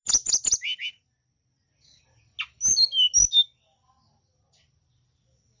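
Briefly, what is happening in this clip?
Caged brown-chested jungle flycatcher calling in short bursts of high, sharp chirps and whistled notes. There are four bursts.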